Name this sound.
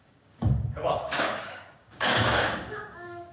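dumbbell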